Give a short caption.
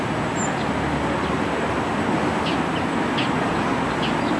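Outdoor ambience with a steady background hiss and small birds chirping briefly and often.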